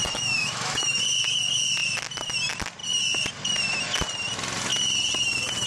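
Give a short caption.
Fireworks going off: a rapid, irregular series of sharp pops and cracks over a high whistling tone that keeps breaking off and starting again.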